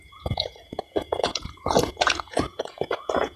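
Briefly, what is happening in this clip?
Close-up wet chewing and mouth smacks from a person eating soft ayam ingkung chicken with sambal, in quick irregular clicks.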